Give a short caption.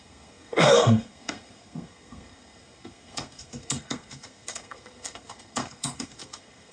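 Irregular clicking of typing on a computer keyboard.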